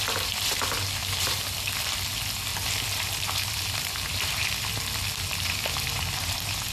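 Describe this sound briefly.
Pork cutlets coated in minced lemongrass shallow-frying in oil in a small metal pan: a steady sizzle with scattered sharp pops and crackles.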